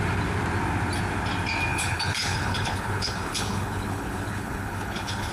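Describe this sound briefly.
A few light clicks and clinks.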